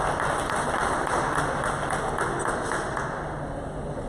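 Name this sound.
clapping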